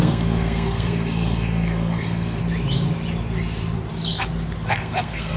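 Scattered short, high chirps over a steady low hum, with a few sharp clicks about four to five seconds in.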